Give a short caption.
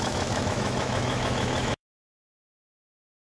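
Cummins N14 Plus inline-six turbo diesel in a Western Star truck, idling steadily.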